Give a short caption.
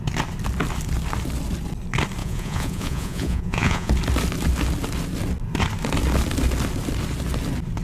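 Blocks of gym chalk topped with glittery charcoal powder, crushed and squeezed in bare hands and crumbling into powder.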